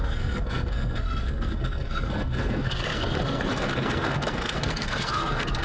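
Steady noise of a car in motion, heard from inside the cabin: engine and tyres running on a snowy road.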